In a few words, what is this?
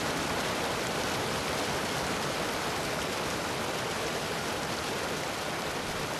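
noise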